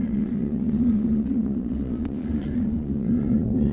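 A steady low mechanical hum with a constant droning tone, and a single faint click about halfway through.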